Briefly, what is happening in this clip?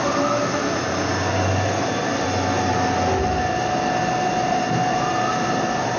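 Haas VF6 vertical machining centre running through a cycle.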